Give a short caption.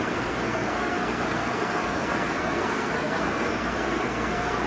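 Conveyor car wash drying system's blower units running: a steady rush of air.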